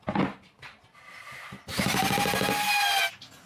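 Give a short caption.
Woodworking on a bench: a few light knocks and one heavy wooden thud.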